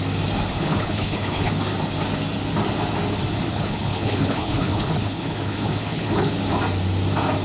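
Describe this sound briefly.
Sany SY215C hydraulic excavator's diesel engine running steadily under load with a strong hydraulic hiss, as its demolition attachment works a concrete wall; sharp knocks and clatter of breaking concrete and falling debris come through several times.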